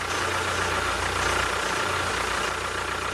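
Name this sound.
toy excavator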